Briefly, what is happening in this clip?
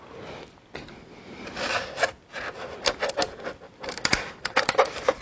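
Cardboard packaging scraping, rubbing and clicking as a utility knife slits the tape and tightly packed cardboard parts are worked loose inside a box.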